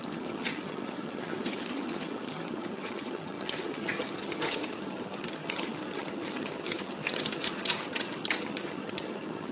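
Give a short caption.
Plastic zip-top bag crinkling faintly in irregular bursts as it is handled and rubbed from the outside to knead a cornstarch, water and oil mixture inside.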